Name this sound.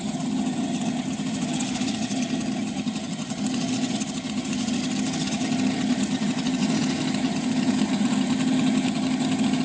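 model aircraft engine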